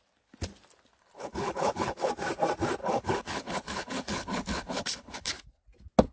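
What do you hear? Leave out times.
A few sharp knocks.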